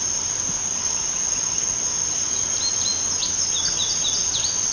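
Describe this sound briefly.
Dense, steady high-pitched chorus of insects in summer woodland.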